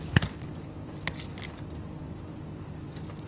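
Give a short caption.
Scattered light clicks and taps from zebra doves moving about in a wire cage.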